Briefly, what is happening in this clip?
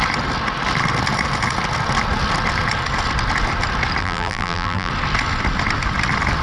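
Steady wind noise on a bike-mounted action camera's microphone while a road bike is ridden along an asphalt road, with low rumbling road noise underneath.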